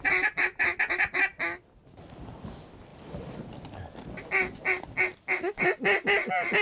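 Mallard duck call blown in rapid runs of short quacks, about six a second. There are two runs, with a pause of a few seconds between them.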